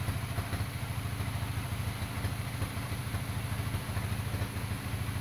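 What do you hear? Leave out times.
Band sawmill running steadily as its blade cuts through a teak log: a continuous low mechanical hum with a dense hiss over it.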